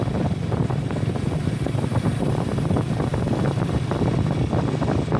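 Honda Tiger motorcycle's single-cylinder four-stroke engine running while under way, with wind buffeting the microphone.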